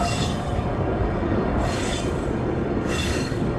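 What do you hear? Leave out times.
Intercity passenger train running past on the tracks: a steady rumble of wheels on rail.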